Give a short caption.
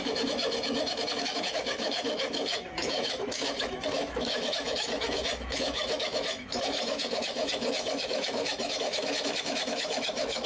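Hacksaw sawing by hand through a steel or alloy drop handlebar.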